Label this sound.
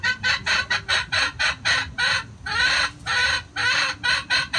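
chicken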